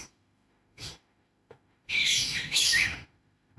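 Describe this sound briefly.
Lovebirds calling in short, high-pitched chirps and squawks that come in irregular bursts with brief pauses between them.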